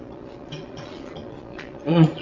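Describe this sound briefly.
Eating sounds: a few sharp separate clicks and clinks of cutlery and fingers against a plate of roasted stuffed bell peppers.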